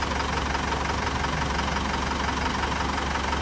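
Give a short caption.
Land Rover Defender 90 challenge truck's engine idling steadily, with no revving.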